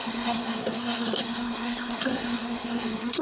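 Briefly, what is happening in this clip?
Close-up eating sounds: small wet mouth clicks and chewing as rice and chicken are eaten by hand from a steel plate.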